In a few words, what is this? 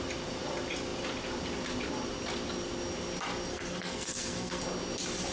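candy wrapper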